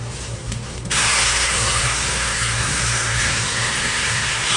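Electric microneedling pen switched on about a second in, then running with a steady motor whir.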